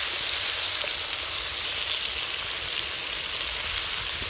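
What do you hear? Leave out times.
Chicken pieces and shallots sizzling steadily in hot oil in a large aluminium wok, stirred with a wooden stick.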